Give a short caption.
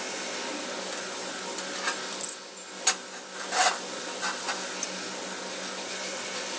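Steel bars and sheet steel clinking and clanking at irregular intervals as they are handled and set down, over a steady machine hum.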